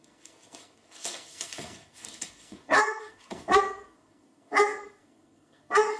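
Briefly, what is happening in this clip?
Weimaraner barking in single sharp barks at a cat, play barks from a dog that wants to play.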